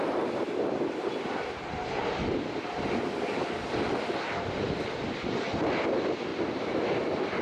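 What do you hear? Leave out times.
Airliner engines running loud and steady: a broad rumble with faint whining tones above it.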